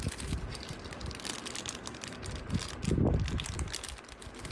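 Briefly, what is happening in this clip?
A small zip-lock plastic bag being opened and handled, with the hard plastic fan-cable clips inside clicking and rattling against each other. There are many short clicks and a few dull bumps.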